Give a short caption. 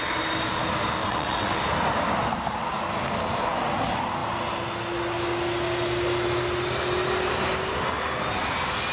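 Jet airliner engines running.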